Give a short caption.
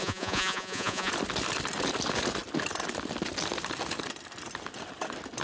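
Mountain bike rolling fast over a leaf-strewn dirt trail: knobby tyres rumbling on the ground while the bike rattles and clatters over bumps.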